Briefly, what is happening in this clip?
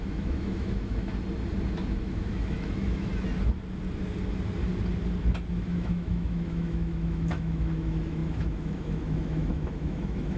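Cabin noise inside a Boeing 737-700 taxiing: its CFM56 jet engines humming at low thrust over a steady low rumble from the rolling airframe.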